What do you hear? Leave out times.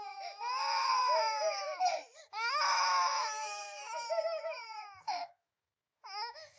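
Two toddlers crying in long cries that slide down in pitch. The cries come in about seven bouts, each broken off by a short pause for breath.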